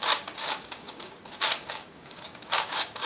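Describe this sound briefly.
V-Cube 7 (7x7x7 plastic puzzle cube) being turned by hand: rapid, irregular clicking and clacking of its layers, in bursts with short pauses between runs of turns.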